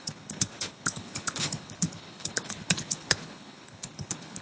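Computer keyboard keys clicking faintly and irregularly as a line of code is typed, with a short pause in the typing about three and a half seconds in.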